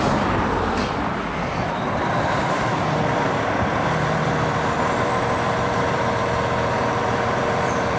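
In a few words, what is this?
fire engine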